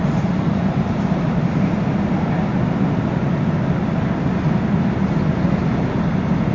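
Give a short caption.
Steady low engine and road drone of a car heard from inside its cabin while it drives at low speed.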